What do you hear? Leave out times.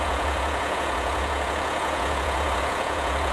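Diesel rail engine idling steadily.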